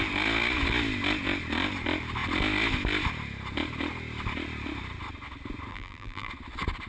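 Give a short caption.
Dirt bike engine being ridden on a rough trail, its pitch rising and falling again and again as the throttle is opened and closed. Frequent knocks and rattles from the bike run under it, heard from on board.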